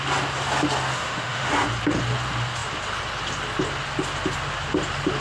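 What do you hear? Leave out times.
Scattered light ticks and taps.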